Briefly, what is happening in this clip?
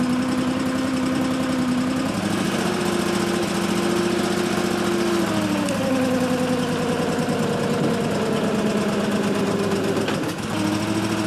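Engine of a wheeled amphibious boat running as the boat drives itself along on its wheels.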